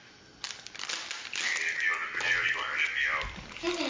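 A plastic zip-top bag crinkles as it is handled. Then a dog whines in a high, wavering tone for about two seconds.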